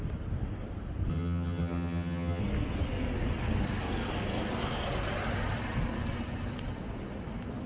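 A motor vehicle passing on the road, building to its loudest about four and a half seconds in and then fading, over a steady low traffic rumble.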